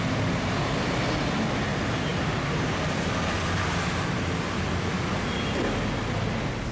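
Steady rush of city street traffic noise, constant throughout, with no siren sounding.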